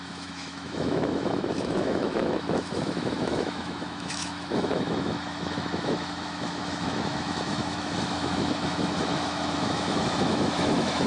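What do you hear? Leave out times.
2003 Fendt 712 Vario tractor's six-cylinder diesel running steadily under load while pulling a tillage tool.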